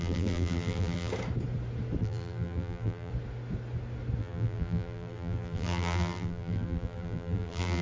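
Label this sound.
sewing machine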